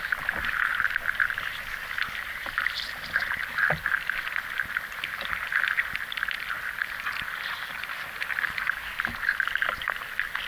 Lithuania, Vyzuona river underwater
Hydrophone recording of "snake" river.
Utenos rajono savivaldybė, Utenos apskritis, Lietuva, 4 May 2021